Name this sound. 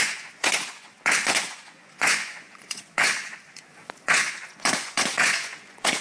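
gunshot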